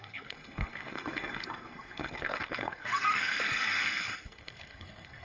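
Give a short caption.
Scuba diver breathing through a regulator underwater, heard through the camera housing.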